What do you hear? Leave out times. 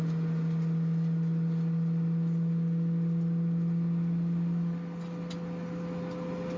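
Steady drone of an Embraer E190 jet airliner heard inside the cabin on the ground, a strong low hum with a higher tone that rises slowly in pitch.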